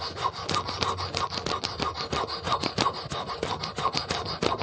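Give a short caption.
Fine sandpaper rubbed rapidly back and forth on the point of a brass wire being shaped into an eel-fishing hook: a quick, continuous rasping.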